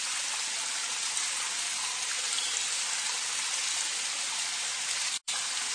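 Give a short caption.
Waterfall rushing with a steady, even hiss of falling water.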